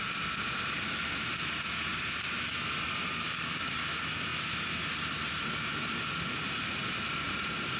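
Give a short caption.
Motorcycle riding at about 50 to 60 km/h, heard from a camera mounted on the bike: a steady rush of wind over the camera with the engine's drone underneath, unchanging throughout.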